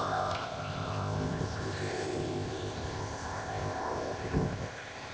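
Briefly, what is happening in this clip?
Race car engines running hard, their pitch climbing in steps through the gears.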